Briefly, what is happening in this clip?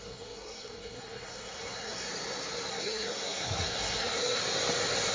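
Wet/dry shop vacuum cleaner running.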